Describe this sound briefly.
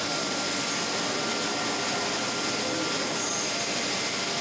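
Steady machinery noise from a brewery's keg-handling line, an even hiss with a faint steady whine.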